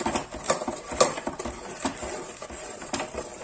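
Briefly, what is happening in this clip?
A spoon stirring thick mango pulp in a metal pot, scraping and knocking against the pot's sides and bottom at an uneven pace.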